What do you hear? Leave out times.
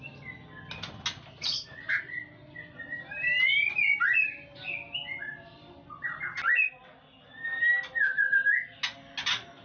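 White-rumped shamas calling: short whistled phrases, some sliding up or down in pitch, broken again and again by sharp clicking notes.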